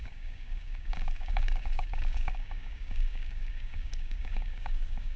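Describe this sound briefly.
Mountain bike descending a dirt trail at speed: a steady rumble of wind on the microphone and tyres on the dirt, with frequent rattles and clicks from the bike over bumps.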